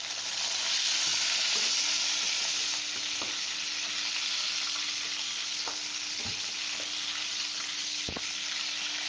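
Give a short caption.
Pieces of fish deep-frying in hot oil in a pan.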